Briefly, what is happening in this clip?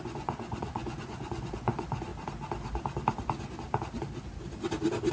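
Coloured pencil shading on paper, faint and steady, in fast short back-and-forth scratching strokes.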